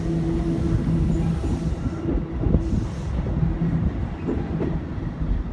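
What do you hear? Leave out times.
JR East E233 series electric commuter train running out along the platform.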